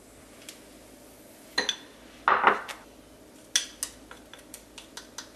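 Chopsticks and a small glass bowl clinking against a ceramic plate: a couple of sharp clinks, a louder clatter about two seconds in, then a run of light taps.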